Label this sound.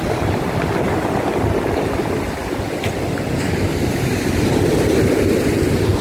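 sea waves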